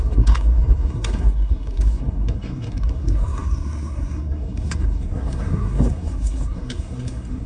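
Low, steady rumble of a car's engine and road noise heard inside the cabin as it drives slowly, with a few small clicks and taps, the sharpest about five and a half seconds in.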